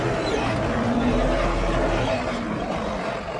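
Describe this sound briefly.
Forklift engine running, its pitch rising and falling as it works.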